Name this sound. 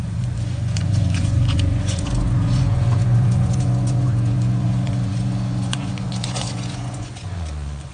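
motor hum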